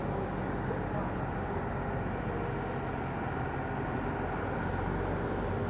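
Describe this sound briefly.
Diesel engine of a truck-mounted concrete pump running steadily, a constant low drone, with voices in the background.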